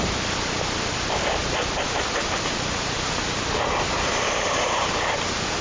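Sharpie marker scratching on paper in short strokes, with a longer run of strokes about three and a half seconds in.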